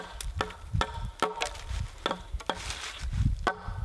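Vintage Norlund hatchet chopping branch stubs off an upright sapling pole: about nine sharp knocks, roughly two a second, each briefly ringing, with a short pause about three seconds in.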